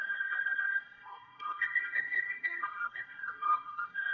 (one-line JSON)
{"title": "femme fatale at elektra - Goin' To Leave You Blues - Big Boy Cleveland", "latitude": "50.95", "longitude": "6.96", "altitude": "55", "timezone": "GMT+1"}